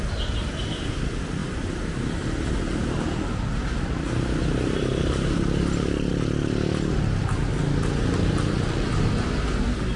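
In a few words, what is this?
road traffic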